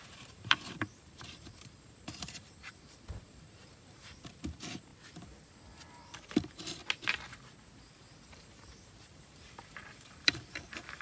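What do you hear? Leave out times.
Smooth stones being set by hand into a stove's ashy chamber, clacking against one another and scraping on the floor in scattered sharp clicks and knocks.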